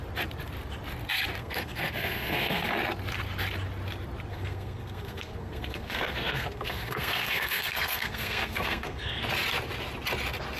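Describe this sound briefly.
Folding knife blade sawing through pink rigid foam insulation board, a long run of uneven scratchy strokes with short pauses between them.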